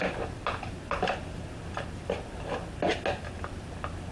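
Metal spoon spreading sauce in a metal springform pan, making irregular light clicks and taps.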